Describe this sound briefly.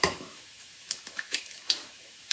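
Egg cracked on a small glass bowl and opened into it.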